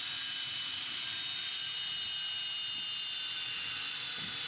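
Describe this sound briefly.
Learjet 45's Honeywell TFE731 turbofan engines idling on the ramp: a steady, high, multi-toned whine.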